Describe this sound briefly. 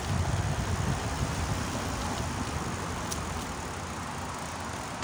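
Wind buffeting the microphone and bicycle tyres rolling over brick paving, a low rushing rumble that gradually gets quieter.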